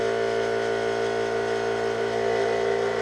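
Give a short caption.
Electric scroll saw running steadily with a constant motor hum while its blade cuts 5 mm plywood.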